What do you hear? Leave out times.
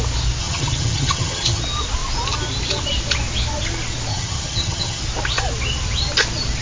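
Close-up eating sounds: chewing and smacking on fried eel, with sharp clicks of chopsticks picking at the food, over a low steady rumble. Birds chirp in the background.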